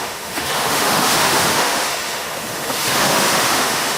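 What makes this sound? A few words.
sea waves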